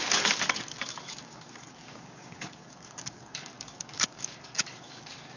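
Hand pruning shears cutting grapevine canes, with the rustle of the cut wood being handled. There is a dense burst of rustling and clicks in the first second, then scattered sharp clicks, the loudest about four seconds in.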